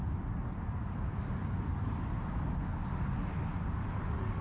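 Steady outdoor background noise with a heavy low rumble and an even hiss, with no distinct events.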